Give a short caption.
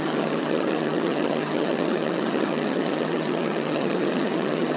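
Steady rushing of the River Tay flowing fast past the bank.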